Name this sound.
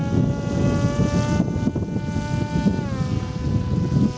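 model aircraft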